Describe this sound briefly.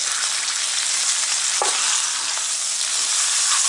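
Chuck roast searing in a hot cast iron skillet: a steady sizzle of meat and fat, the hard sear that shows the meat was patted dry.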